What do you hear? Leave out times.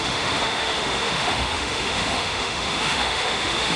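Long container freight train running past close by: a loud, steady rumble of wagons on the rails.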